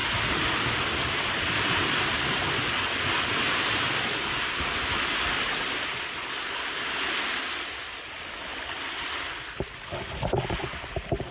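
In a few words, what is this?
lake waves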